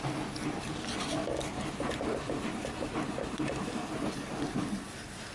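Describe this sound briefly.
Scattered light clicks and taps from hands and handheld camera moving around a small tin pop-pop steam boat in a plastic bowl of water, over a low hum from a washing machine running close by. The boat is a coil-type pop-pop boat without a diaphragm, so it makes little sound of its own.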